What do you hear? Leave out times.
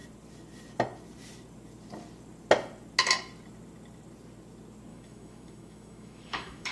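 Hands pressing dry, crumbly butter-cookie dough into a ball in a large ceramic mixing bowl: a handful of irregular knocks and clinks as the hands and dough bump against the bowl.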